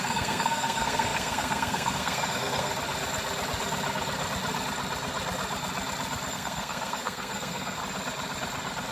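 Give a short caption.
Single-cylinder diesel engine of a two-wheel walking tractor running steadily at a constant speed, a rapid, even chugging.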